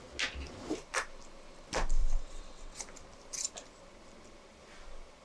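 Small sharp clicks and taps from a screwdriver and loose parts being handled while an LED projector headlight module is taken apart: four clicks in the first two seconds, then a brief scrape.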